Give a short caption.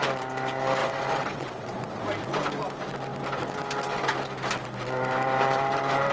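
Volkswagen Jetta Mk2 rally car's engine heard from inside the cabin, running hard on a gravel stage.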